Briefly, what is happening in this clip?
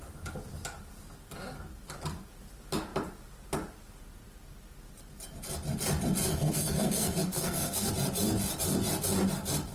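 Fine-toothed handsaw cutting a shallow notch into a barked wooden stick.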